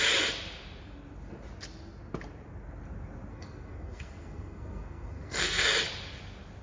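Two loud, short slurps of brewed coffee from a cupping spoon, one at the start and one about five and a half seconds in, sucked hard to spray the coffee across the palate as in coffee cupping. Between them come a few light clinks of the spoon against the cupping glasses.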